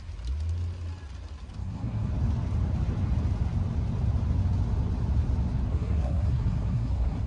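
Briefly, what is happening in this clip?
Low rumble inside a car's cabin.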